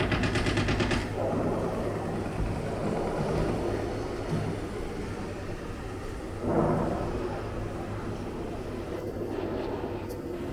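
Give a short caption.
Recorded machine-gun fire played over gallery loudspeakers.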